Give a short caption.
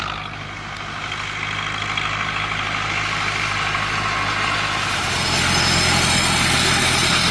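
Massey Ferguson tractors' diesel engines running as they work a hay field.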